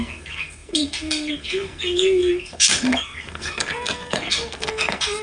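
A person softly humming a wandering tune in short held notes, over the scratching of a coloured pencil on paper; a sharper scratch stands out about two and a half seconds in.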